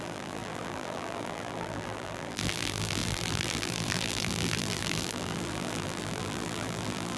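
Heavy rain falling steadily on paving and foliage, an even hiss. About two and a half seconds in it grows louder and sharper, and a couple of seconds later it eases back.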